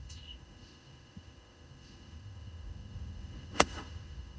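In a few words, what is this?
golf club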